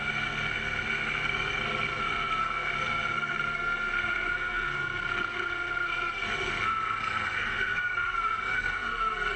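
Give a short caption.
Open-wheel formula race car engine running at steady revs, heard onboard from the cockpit as the car is driven on track.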